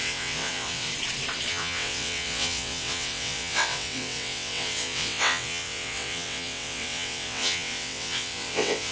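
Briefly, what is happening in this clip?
Chicken frying in hot oil: a steady sizzle with scattered sharp crackles and pops.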